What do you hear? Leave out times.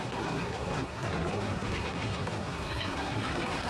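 Busy street-market crowd noise: a loud, dense jumble of indistinct voices, footsteps and bustle, with a low rumble on the microphone as the camera is carried through the crowd.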